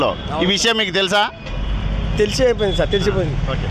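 A motor vehicle passing on the street: a low engine rumble comes in about halfway through and carries on under voices.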